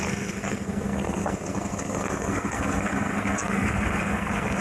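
Steady low hum, like an idling engine, with scattered faint clicks and ticks over it.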